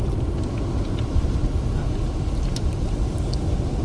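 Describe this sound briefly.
Steady low rumble of open-air river-mouth ambience, with a few faint ticks.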